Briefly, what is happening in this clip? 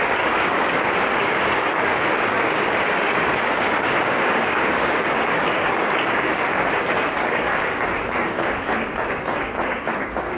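Audience applauding.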